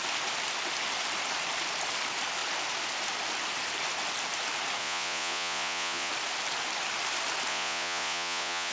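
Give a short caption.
Shallow stream running over rocks: a steady, unbroken rush of water.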